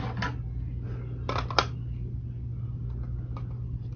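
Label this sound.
plastic parts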